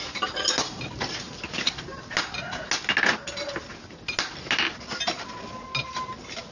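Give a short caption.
Hand hammer striking red-hot steel of an axe head on a steel post anvil.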